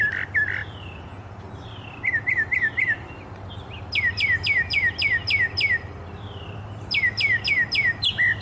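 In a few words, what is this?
songbird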